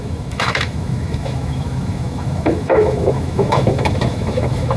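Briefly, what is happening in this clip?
Irregular plastic clicks, knocks and rattles of a laser printer's housing and internal parts being handled and taken apart by hand.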